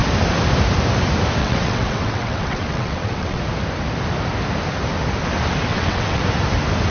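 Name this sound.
ocean waves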